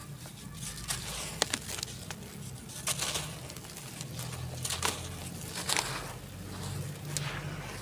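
Hands crumbling and crushing dry red dirt over a basin of water: a gritty, crunchy rustle as the powder and crumbs pour and patter onto the water, broken by several sharp crunching clicks as lumps snap.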